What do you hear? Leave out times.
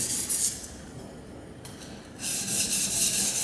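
Steel plane iron from a Record No. 4 plane stroked freehand back and forth on a Norton Crystolon silicon carbide oil stone wetted with sewing machine oil: a high-pitched, gritty rasp of steel on abrasive stone. It comes in four bouts of rapid strokes with short pauses between them, the third bout a little softer.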